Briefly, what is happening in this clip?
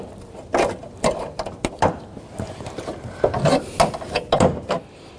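Irregular clicks, snaps and rattles of plastic as the grille's retaining clips on a Chevrolet Silverado are pried loose and the plastic grille is worked free by hand.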